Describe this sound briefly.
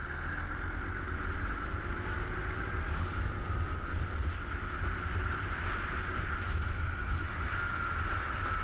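Heavy wind rumble on an action camera on a moving motorbike, with engine notes that rise and fall in pitch a few times as the bikes work through the bends.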